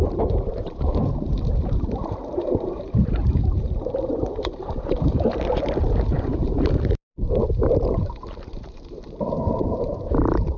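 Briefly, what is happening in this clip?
Muffled underwater sound picked up by a camera held under the water: an uneven, low rumble of churning water with gurgles.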